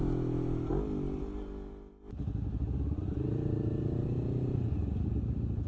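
A tuned, bored-out 244cc Yamaha Aerox scooter's single-cylinder engine running, then, after a cut about two seconds in, a Honda CBR250RR's parallel-twin engine at low revs. The twin's revs rise and fall once near the middle.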